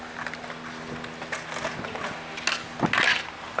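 A skateboard clatters loudly on concrete about three seconds in, after a few faint clicks of boards. A steady low hum runs underneath.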